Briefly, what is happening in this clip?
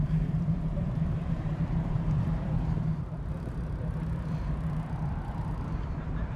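Wind rushing over the microphone of a handlebar-mounted camera on a moving road bicycle, with tyre and road noise.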